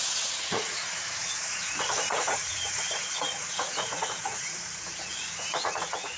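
Water just poured into a hot frying pan of fried onions, capsicum and spices sizzling and hissing as it boils off into steam, the hiss slowly dying down. A wooden spatula scrapes and taps against the pan a few times as it stirs.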